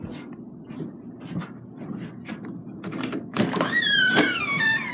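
Door being opened: a few light clicks and knocks, then the hinges squeak in a long falling glide.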